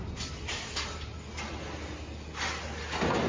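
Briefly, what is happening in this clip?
Large multi-station metal stamping press with in-die riveting units running over a steady low machine hum.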